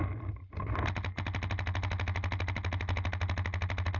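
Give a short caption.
Paintball markers firing in rapid strings of shots, with short pauses between the strings.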